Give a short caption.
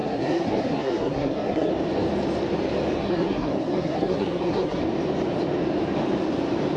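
R62 subway car running through a tunnel, heard from inside.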